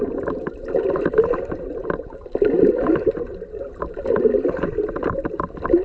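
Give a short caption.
Underwater sound.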